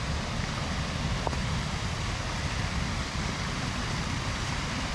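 Small creek waterfall pouring steadily: an even rushing noise.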